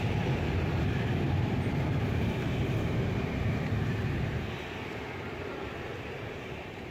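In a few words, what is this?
background rumble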